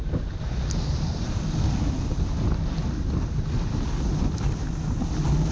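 Wind rushing over the microphone of a moving dog sled, a steady noise strongest in the low end, with the sled's runners hissing over the snow.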